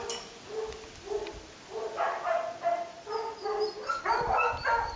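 Daxipoo puppies yapping: a run of short, high-pitched barks, about two a second, getting louder near the end.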